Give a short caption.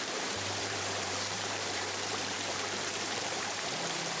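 Small forest stream rushing and splashing over rocks, a steady, loud rush of water.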